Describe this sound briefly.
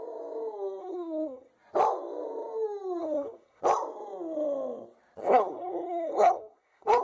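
A clingy dog crying at a door.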